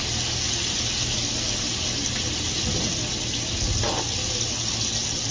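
Breaded shrimp frying in hot oil in a skillet: a steady sizzling hiss.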